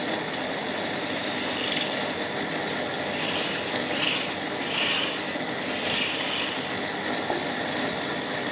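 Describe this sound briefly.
A hand chisel cutting into a spinning wooden bed leg on a wood lathe. It makes a rough scraping hiss that comes in repeated short passes as the tool is worked along the wood.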